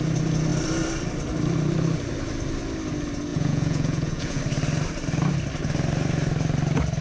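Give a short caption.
Trail motorcycle engine running under way along a rough dirt lane, its note rising and falling with the throttle.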